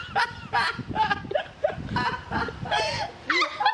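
People laughing hard in quick, repeated bursts.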